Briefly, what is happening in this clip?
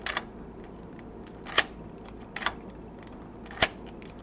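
Key and cylinder of a Schlage JD-60 deadbolt clicking at irregular intervals as the key is worked back and forth, over a steady low hum. The lock's keyway had been jammed with superglue that was dissolved with acetone.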